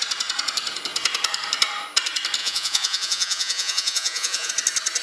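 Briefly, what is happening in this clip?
Carbide negative-rake scraper cutting a spinning epoxy-resin bowl blank studded with hardwood cubes on a wood lathe.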